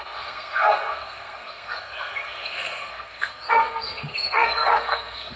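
A dog barking, about six barks in three short groups: near the start, about half a second in, and again from about three and a half seconds in. Behind the barks there is a steady background hiss.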